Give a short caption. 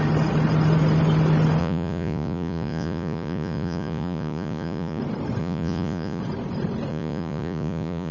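City bus engine running and road noise heard from inside the driver's cab while driving.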